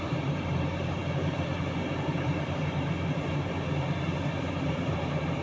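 Heavy tipper truck's diesel engine running steadily as the truck drives over rough, muddy ground, heard from inside the cab.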